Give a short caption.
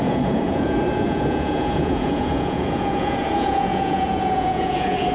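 Singapore MRT C651 electric train approaching on elevated track and pulling into the station.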